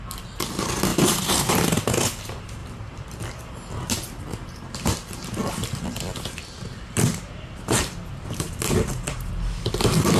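Clear packing tape on a cardboard shipping box being slit with a pen tip and peeled off: scattered scrapes and taps on the cardboard, with stretches of tape tearing about half a second in and again near the end.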